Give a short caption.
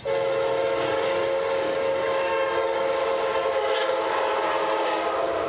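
Railroad crossing bells ringing at a steady quick beat while an Amtrak Surfliner passenger train approaches, sounding its multi-note horn in the grade-crossing pattern: two long blasts, a short one.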